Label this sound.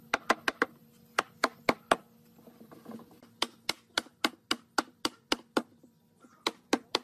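wood tapping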